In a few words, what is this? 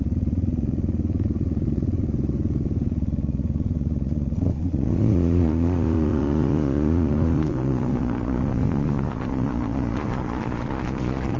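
scooter engine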